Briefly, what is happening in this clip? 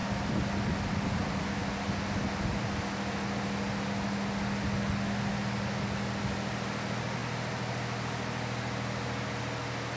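W360 touchless car wash machine running: high-pressure water jets spraying onto a car in a loud, steady hiss, over a steady machine hum.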